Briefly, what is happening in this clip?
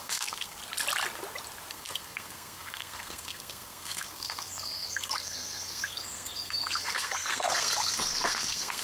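Water splashing and sloshing in short bursts as strips of lime bark are pushed into a stream to soak for rope making.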